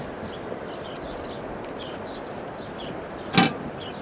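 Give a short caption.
Outdoor ambience.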